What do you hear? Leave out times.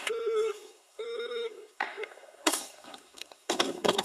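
A smartphone's earpiece sounds a busy signal.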